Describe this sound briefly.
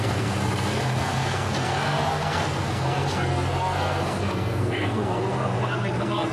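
Dirt super late model race cars' V8 engines running at racing speed around the track, a loud, steady drone of the field.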